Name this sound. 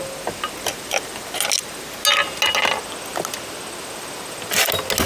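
shotgun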